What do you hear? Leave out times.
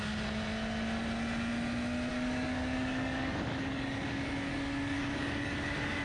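BMW S1000RR inline-four engine with an Akrapovic slip-on exhaust running at a steady cruise.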